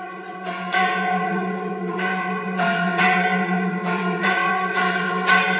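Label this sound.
church bell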